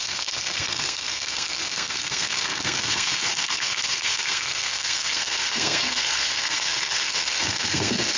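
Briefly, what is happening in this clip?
Sliced bell peppers and onions sizzling in a cast-iron skillet.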